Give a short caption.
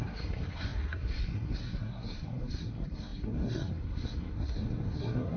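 Wind noise on the microphone and water sloshing around a wading angler.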